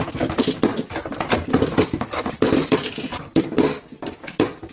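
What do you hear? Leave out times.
Cardboard box and plastic Mini Brands capsule balls being handled: irregular knocks, rattles and scrapes.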